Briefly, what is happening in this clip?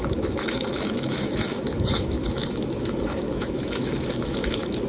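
Crinkling and rustling of packaging as jewelry findings are handled and sorted, with a few soft bumps, over a steady low background hum.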